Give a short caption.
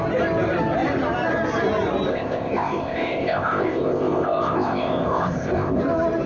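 Many people talking at once: a room full of indistinct, overlapping conversation.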